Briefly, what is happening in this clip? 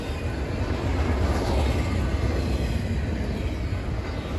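Double-stack intermodal freight train's well cars rolling past: loud, steady rumble of steel wheels on rail, heaviest in the low end.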